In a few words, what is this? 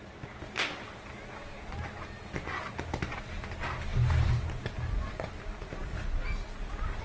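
horse hooves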